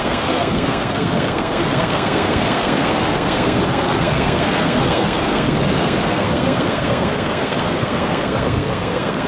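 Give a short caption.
Loud, steady rushing noise of wind and a propeller, picked up by the onboard camera of an RC FPV plane in flight, driven by a brushless outrunner motor with an 8-inch prop.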